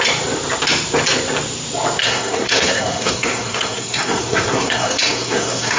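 Metal gun parts being fitted together by hand: irregular sharp metallic clicks and light scrapes, a few a second, with a louder cluster near the end.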